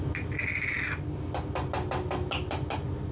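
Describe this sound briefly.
Hand-held garlic crusher clicking and rattling as garlic cloves are crushed, in quick runs of clicks.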